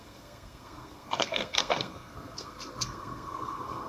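A quick run of light clicks and taps from small tools or parts handled on a watchmaker's bench, followed by three single clicks.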